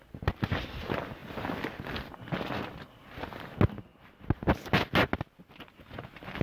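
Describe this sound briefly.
Handling noise as presents, bags and wrapping paper are moved about and packed away.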